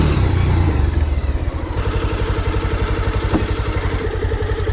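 Motorcycle engine running on the move, its note dropping about half a second in to a slower, evenly pulsing beat.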